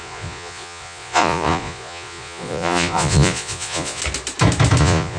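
A single knock, then a rapid, even run of ratchet-like mechanical clicks, about ten a second for roughly two seconds.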